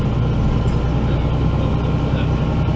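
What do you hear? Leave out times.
MAN NG 313 articulated bus's diesel engine running steadily, heard from inside the bus while under way.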